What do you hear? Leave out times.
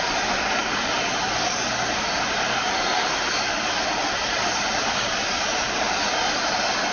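Steady roar of a fast-flowing mountain river rushing past the bridge piers.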